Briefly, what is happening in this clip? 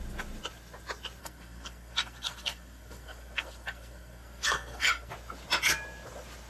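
Scattered light knocks and clicks of utensils being handled at a wok.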